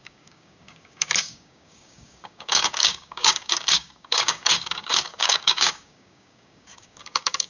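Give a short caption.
Hard plastic parts of a toy truck-transporter playset clicking and clattering as they are worked by hand, its lift mechanism among them. There are scattered sharp clicks.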